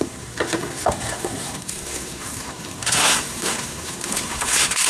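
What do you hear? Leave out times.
Handling noise from a white plastic housing and an electrical unit being lifted and turned over by hand: scattered clicks and knocks.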